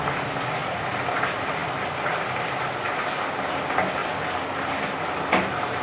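Marinated pork pieces sizzling steadily as they brown in hot oil in a frying pan, with a couple of sharp clicks of a spatula against the pan as they are stirred.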